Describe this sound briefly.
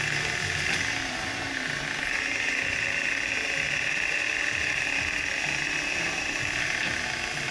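Crab boat's hydraulic line hauler and coiler pulling in crab-pot line: a high whine that runs in three long stretches, over a low engine drone.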